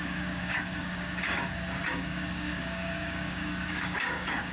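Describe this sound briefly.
Kobelco SK200 excavator's diesel engine running at a steady pitch, with scattered sharp clanks and knocks from the working machine.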